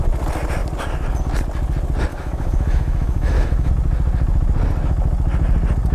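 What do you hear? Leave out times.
KTM 390 Adventure's single-cylinder engine running steadily at low speed while the bike is ridden off-road over gravel and grass.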